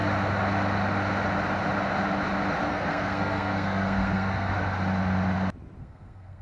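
Combine harvester cutting and threshing rice, running with a steady engine drone. It cuts off abruptly near the end, leaving a much quieter background.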